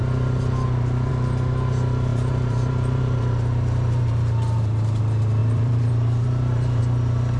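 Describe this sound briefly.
Vehicle engine running at a steady speed, a continuous low drone while riding along.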